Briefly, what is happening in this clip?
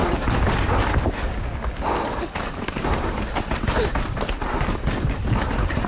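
Downhill mountain bike clattering and rattling over rocks and roots at speed, a dense run of knocks and jolts over a steady low wind rumble on the helmet-mounted microphone. The rider breathes heavily throughout.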